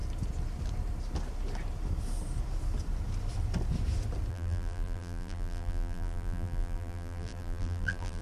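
A steady low rumble from the sailboat's inboard engine idling, with scattered light knocks and clicks from a boathook and lines being handled on deck.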